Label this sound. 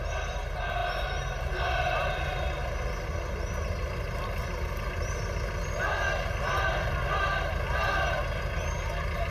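ambient noise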